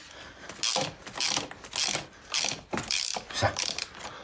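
Hand tool working on metal parts of a tractor's front drive axle during teardown, in short rasping mechanical strokes about twice a second.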